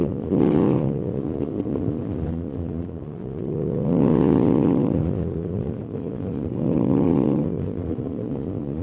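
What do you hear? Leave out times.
BMW R nineT Urban GS's air/oil-cooled 1170 cc boxer twin, on its stock exhaust, accelerating through the gears: the pitch climbs and drops back at each upshift, several times in a row.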